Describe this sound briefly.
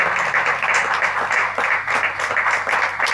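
Audience applauding.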